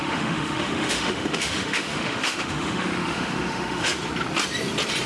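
Excursion train rolling along the track: a steady rumble of wheels on rail, with sharp clicks at uneven intervals as the wheels pass over rail joints.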